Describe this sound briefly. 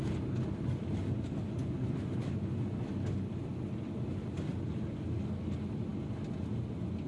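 Steady low road and engine rumble inside a moving car's cabin.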